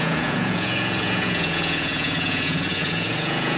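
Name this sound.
riding mower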